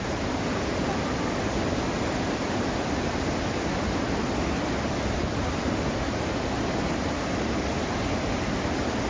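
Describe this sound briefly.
Iguazu Falls: a loud, steady rush of falling water, deep and unbroken.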